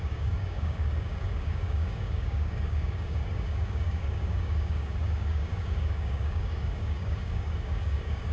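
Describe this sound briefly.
Steady low rumble in a Boeing 777-300ER cockpit with the auxiliary power unit running at full speed.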